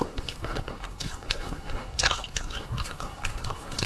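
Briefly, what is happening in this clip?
Close-miked eating of sea snails in chili sauce: biting and chewing the snail meat, with many sharp, irregular wet mouth clicks.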